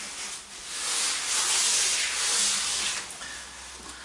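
A person settling to rest on an exercise mat: a soft, even hiss that swells about a second in and fades after about two seconds.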